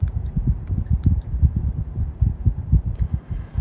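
Air from a small desk fan buffeting the phone's microphone: an irregular low rumbling with a few faint clicks.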